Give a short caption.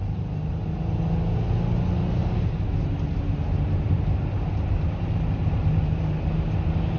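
Honda J-series 3.5 V6 of an Odyssey minivan running under the open hood.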